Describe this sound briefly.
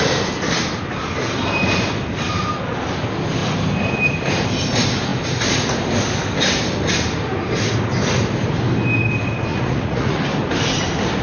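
Double-stack intermodal well cars rolling past: steel wheels rumbling and clicking over the rail, with short high-pitched wheel squeals a few times.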